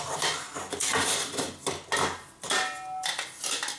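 Aluminium camping-cookset parts (windshield stand and pot) knocking and scraping against each other as they are lifted apart, with a brief metallic ring just under three seconds in.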